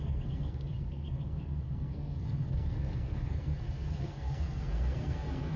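Steady low rumble of a car in motion, engine and road noise heard from inside the cabin.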